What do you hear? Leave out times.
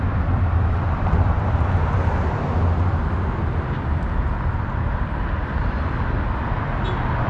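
Steady outdoor city street background: an even low rumble with a hiss above it, and no single event standing out.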